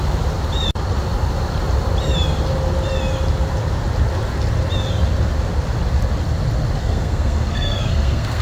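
A bird calling: short, high chirps that slide downward, repeated every second or two, over a steady low rumble.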